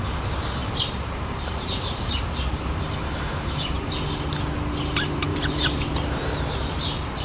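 Sparrows chirping: short, high chirps scattered throughout, several close together about four and a half to five and a half seconds in.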